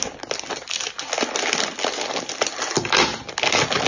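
Plastic food packet crinkling and rustling as it is snipped open with scissors and handled. A sharper click comes a little after three seconds in.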